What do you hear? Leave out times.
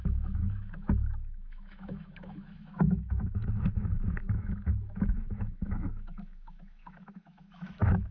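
Kayak paddling: a double-bladed paddle dipping and splashing in calm water stroke after stroke, swelling and fading, with water washing along the plastic hull. A few sharp knocks are heard through it.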